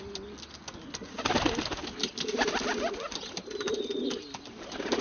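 Pigeons cooing in low, wavering calls that start about one and a half seconds in, pause, and return near the end, with scattered faint clicks.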